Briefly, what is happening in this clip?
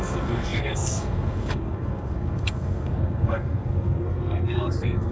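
Steady road and engine rumble inside the cabin of a moving car, with a man talking over it.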